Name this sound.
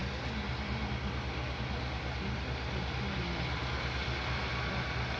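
truck engine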